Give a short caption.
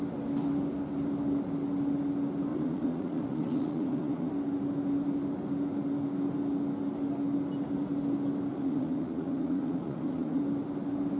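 Metronom double-deck electric regional train running through the station.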